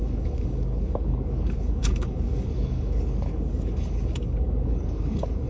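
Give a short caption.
Steady low rumble of vehicle traffic and ventilation echoing in a concrete parking garage.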